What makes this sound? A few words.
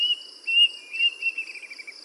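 songbird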